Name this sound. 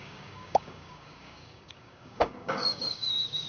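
knocks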